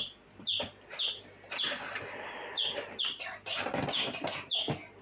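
A bird chirping over and over: short, high chirps that drop in pitch, about one every half second.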